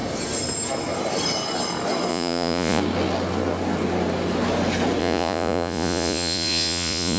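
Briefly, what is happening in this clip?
MBTA commuter train passing slowly on a curve, its steel wheels squealing steadily against the rails, with the horn sounding.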